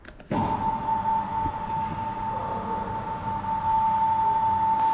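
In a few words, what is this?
electric motor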